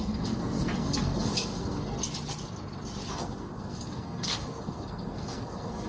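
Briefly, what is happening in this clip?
Light clicks and knocks of metal fittings as the pressure switch and valve assembly is twisted off the tank of an oilless air compressor by hand.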